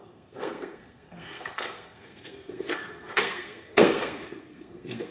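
Kitchen clatter: a string of separate knocks and clacks, roughly one a second, as things are handled and set down at a kitchen counter. The loudest come a little past the middle.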